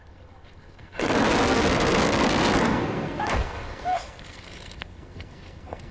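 Staged pyrotechnic explosion on a film set: a loud blast starts about half a second in, holds for nearly two seconds and then dies away, followed by a sharp crack and a few short shouts.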